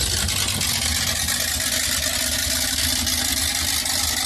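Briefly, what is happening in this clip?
Oldsmobile 455 V8 in a jet boat running loud through upswept chrome headers.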